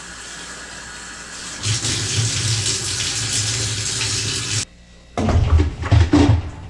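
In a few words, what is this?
water tap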